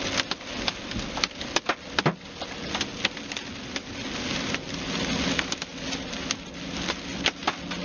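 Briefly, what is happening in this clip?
Hail and heavy rain pelting a vehicle's windshield and body, heard from inside the cab: a steady drumming hiss broken by frequent sharp, irregular cracks of hailstones striking.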